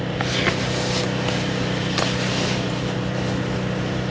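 A steady low mechanical hum, with a few faint light clicks.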